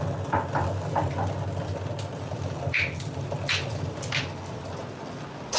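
Scattered light clicks and knocks from things being handled at a kitchen stove, over a steady low hum. The sharpest click comes about two and a half seconds in, and a longer scraping rustle comes near the end.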